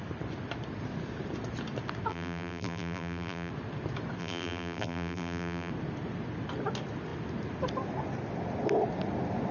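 A flock of chickens feeding: soft clucking with scattered sharp pecking taps against the metal feeding pan, and a louder cluck with a sharp tap about eight and a half seconds in.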